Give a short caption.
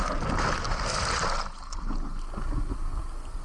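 Whitewater from breaking shorebreak washing and splashing over the nose of a surfboard, with deep wind rumble on the microphone.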